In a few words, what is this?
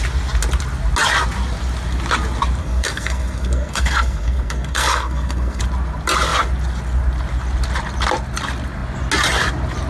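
spatula on wok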